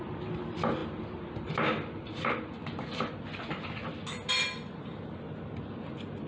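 Kitchen knife cutting apple and knocking on a wooden cutting board: four sharp knocks in the first three seconds or so, then a short ringing clink about halfway through.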